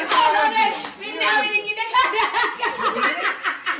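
Several people talking and laughing.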